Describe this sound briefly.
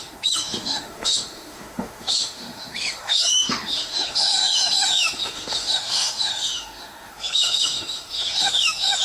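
Australian king parrots calling.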